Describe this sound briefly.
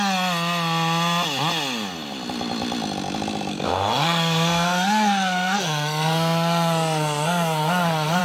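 Husqvarna 562 XP two-stroke chainsaw running at full throttle, its chain cutting through a large log.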